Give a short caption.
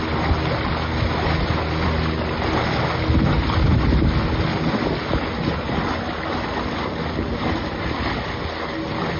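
Small motorboat's outboard engine running steadily.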